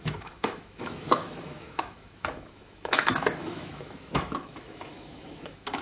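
Makeup compacts and palettes being shuffled in a drawer: a scattering of light clicks and knocks, with a denser clatter about three seconds in.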